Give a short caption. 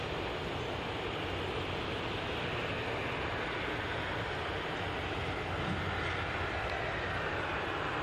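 A steady, even rushing noise without clear events or voices.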